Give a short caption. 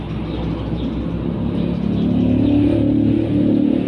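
A motor vehicle passing close by.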